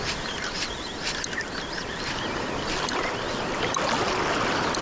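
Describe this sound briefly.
Shallow seawater lapping and sloshing around a wader's legs, steady, with a few short sharp ticks.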